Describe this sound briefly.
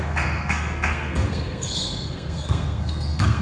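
Basketball dribbled on a hardwood gym floor.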